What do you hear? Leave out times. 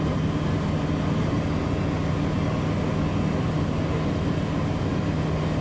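Bristell NG5 ultralight's piston engine and propeller in steady cruise flight, heard from inside the cockpit: a loud, even drone.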